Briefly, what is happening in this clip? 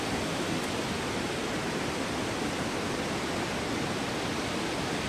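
River rapids.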